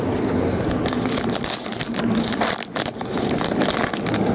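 A 2012 Upper Deck Goodwin Champions trading card pack being torn open by hand, its wrapper crinkling in quick irregular crackles as the cards are pulled out.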